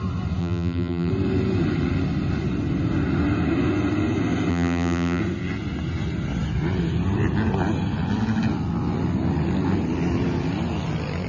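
A pack of motocross bikes with many engines running at once, revving hard as they launch off the start line and accelerate away.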